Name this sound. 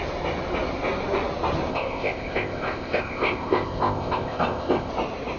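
model train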